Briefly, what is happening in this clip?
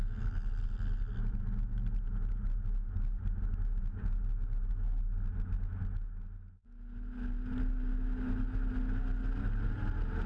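Car engine running and changing pitch as the car drives on snow, heard from outside the car with heavy wind noise on the microphone.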